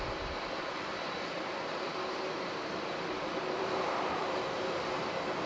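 Boeing 777 twin-jet airliner's engines making a loud, steady rushing roar as it rolls out down the runway just after touchdown, growing louder about three and a half seconds in. Wind gusts buffet the microphone briefly near the start.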